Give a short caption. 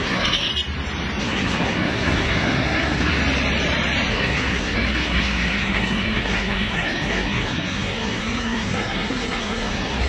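Traffic on a rain-soaked road: a steady hiss of rain and wet tyres over low engine noise.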